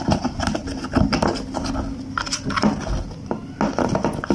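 A metal spoon stirring a wet cornstarch, honey and cucumber-juice paste in a small plastic cup, with irregular soft clicks and scrapes of the spoon against the cup.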